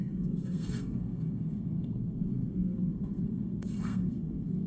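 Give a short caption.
Cleaver slicing soft tofu on a wooden chopping block, the blade tapping the board now and then.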